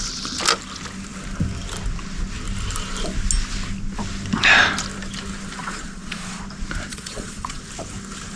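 Small rowboat on calm water: water lapping and splashing at the hull, with a sharp knock about half a second in and a brief louder splash about four and a half seconds in.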